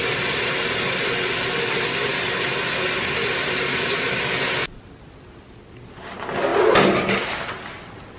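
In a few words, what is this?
faucet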